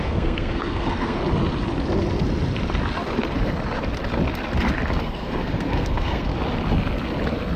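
Mountain bike rolling down a loose, stony dirt trail: a steady crunch of tyres on gravel, scattered with small clicks and rattles, with wind buffeting the microphone.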